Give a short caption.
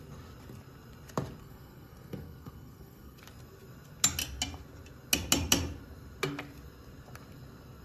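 A metal spoon stirring collard greens and cornmeal in a cooking pot: scattered clinks and scrapes against the pot.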